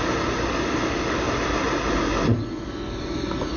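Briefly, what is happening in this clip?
Lift-start TIG arc from a YesWelder Flux 135 Pro on steel plate.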